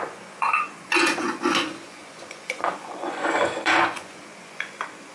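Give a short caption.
Kitchen clatter of dishes and cutlery being handled and set down on a granite counter: many irregular clinks and knocks, some sharp and loud, with short quiet gaps between them.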